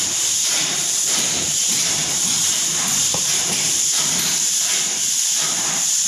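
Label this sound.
window lock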